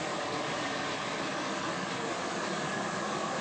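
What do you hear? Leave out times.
Lower Düden Falls plunging off a sea cliff into the Mediterranean.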